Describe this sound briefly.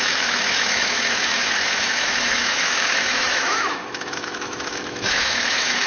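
Pneumatic impact wrench hammering on the lug nuts of a heavy truck's steer wheel.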